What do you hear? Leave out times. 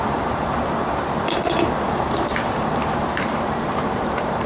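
Melted butter being poured into chocolate madeleine batter in a glass bowl and stirred in with a silicone spatula: quiet.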